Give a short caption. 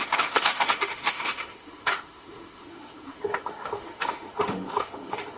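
Hand whisk beating cake batter in a glass bowl.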